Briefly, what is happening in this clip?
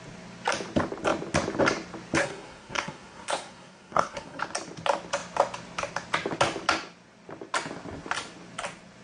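Slime being poked and pressed with fingertips on a table, giving off irregular sharp clicks and small pops.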